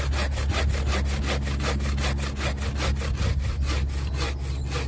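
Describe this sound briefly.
Homemade bushcraft bucksaw, a bare saw blade held taut in a wooden frame by a cord windlass, cutting through a log with quick, even back-and-forth strokes.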